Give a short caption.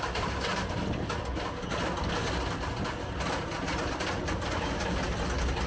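Tractor engine running steadily while towing a trailer over a gravel track, with the trailer's metal frame rattling and clattering.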